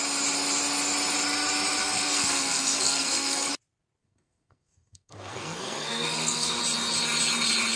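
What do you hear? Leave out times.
Handheld rotary tool with a thin cut-off disc cutting a rusty steel strip, its motor whine dipping in pitch as the disc bites.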